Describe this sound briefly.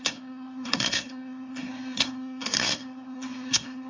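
MIG welder stitch-welding thin sheet-steel body panel.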